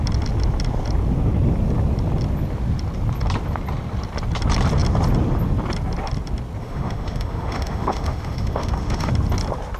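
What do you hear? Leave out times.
Mountain bike riding fast down a dirt singletrack, heard from a camera on the rider: a steady low rumble of tyres and wind on the microphone, with the bike rattling over bumps.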